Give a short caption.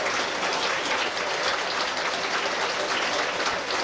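Large indoor crowd applauding, a dense, steady clapping of many hands that goes on without a break.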